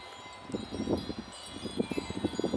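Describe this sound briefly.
Wind chime tinkling.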